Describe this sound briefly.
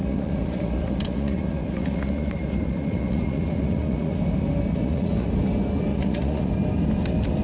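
Cabin noise of an Airbus A320 taxiing, heard from inside at a window seat: the jet engines give a steady low rumble at taxi power.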